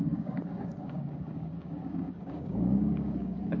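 A 4x4's engine running at low revs, heard from inside the cab while driving on sand. It eases off and grows quieter about a second in, then revs up in a short rising sweep near the three-second mark and holds steady.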